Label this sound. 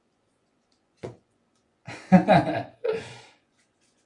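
voice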